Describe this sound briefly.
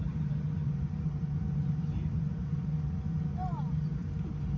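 Cabin noise inside a Boeing 787-10 airliner taxiing: a steady low drone from the idling engines and cabin air, with a few faint steady whining tones above it. Faint voices are heard a few times.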